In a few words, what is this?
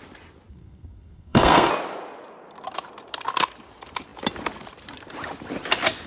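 gunshots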